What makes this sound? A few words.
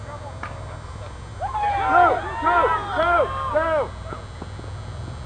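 voices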